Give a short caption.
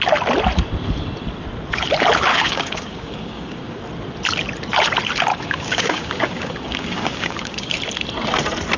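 A hooked bream splashing and thrashing at the water's surface beside a boat, in several irregular bursts of splashing.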